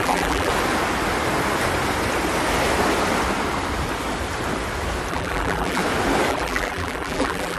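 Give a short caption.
Small waves washing up on a sandy beach.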